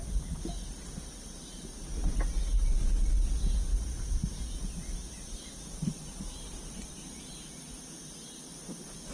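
Steady high insect chorus in summer woodland, with a low rumble on the microphone between about one and a half and four and a half seconds in and a few faint ticks.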